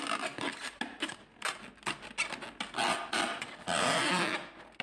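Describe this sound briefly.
A rubber balloon being squeezed and rubbed in the hands.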